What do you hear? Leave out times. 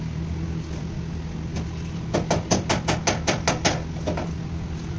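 Steady low machine hum of a commercial kitchen over deep-fryer oil frying doughnuts.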